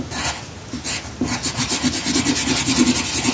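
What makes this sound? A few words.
colored pencil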